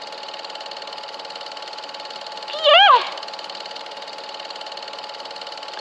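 A steady mechanical whirring hum, with one short vocal exclamation about two and a half seconds in whose pitch rises and then falls.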